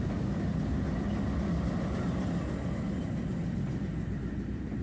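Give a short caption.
A diesel freight train led by a BNSF GE Dash 9 locomotive approaching and passing close by. Its engine rumble grows from faint to a loud, steady drone, with wheels running on the rails.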